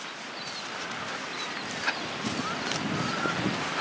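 Steady wash of ocean surf on the beach, slowly growing louder, with a few faint short bird calls.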